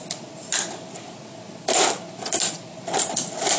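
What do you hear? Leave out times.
A puppy pawing and mouthing an empty plastic water bottle on a tile floor.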